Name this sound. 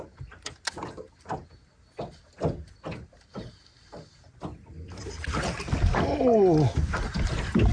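water lapping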